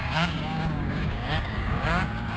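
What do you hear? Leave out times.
Off-road motocross engines revving up and down as the machines ride the track, several at once, their pitch rising and falling again and again.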